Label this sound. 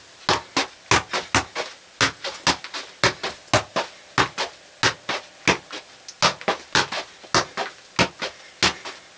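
soccer ball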